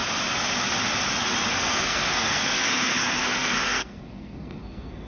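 Heavy rain falling in a steady hiss on a wet highway with traffic, cutting off abruptly about three and a half seconds in to a much quieter low background.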